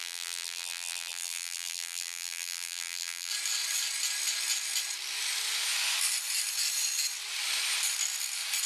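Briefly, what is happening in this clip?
Corded angle grinder cutting into steel, its motor whine sagging in pitch each time the disc bites and climbing back between passes.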